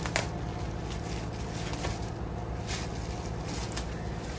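Thin plastic bread bag crinkling in short, scattered rustles as a cat bites and tugs at the bread inside it, with the sharpest crackle about a third of a second in. A steady low hum runs underneath.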